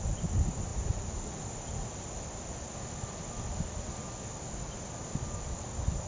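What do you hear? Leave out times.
Steady high-pitched drone of an insect chorus.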